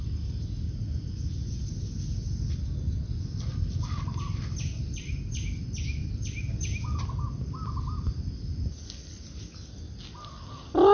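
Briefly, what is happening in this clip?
Birds calling.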